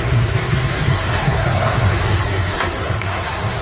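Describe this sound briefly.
Belt-driven blower of a rooftop HVAC unit running on its new 5 HP, 460 V three-phase, 1800 RPM motor.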